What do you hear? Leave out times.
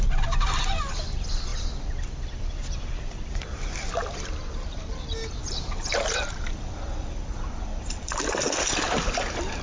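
Water splashing and sloshing beside a kayak in several short bursts.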